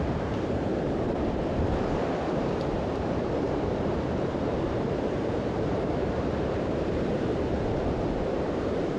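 Mountain river rushing steadily over boulders and through small rapids, a constant even wash of water noise.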